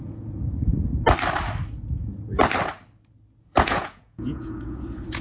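Three gunshots a little over a second apart, each a sharp crack with a short echoing tail.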